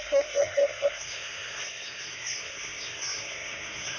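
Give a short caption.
White-eared brown dove (alimukon) calling.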